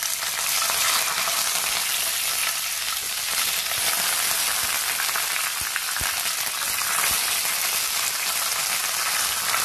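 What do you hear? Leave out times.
Fresh curry leaves, bay leaves, mustard and cumin seeds sizzling in hot oil in a nonstick pan, stirred with a silicone spatula: a tempering (tadka) frying.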